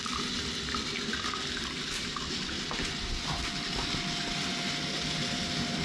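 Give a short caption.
Thin stream of cooling water from the reflux condenser's outlet hose pouring steadily into a stainless steel bucket of water.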